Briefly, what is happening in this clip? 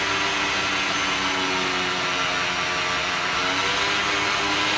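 Small handheld rotary tool with a felt polishing bob running steadily at high speed, buffing a chrome guitar tuning machine.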